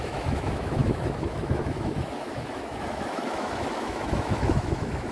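Shallow, fast mountain river rushing steadily over a stony bed, with gusts of wind buffeting the microphone that ease off for a moment about halfway through.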